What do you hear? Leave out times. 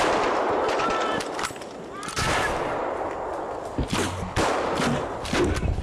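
Heavy gunfire: rapid automatic bursts mixed with rifle shots, near continuous with a few short lulls.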